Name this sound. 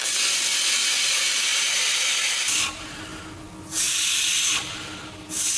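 hiss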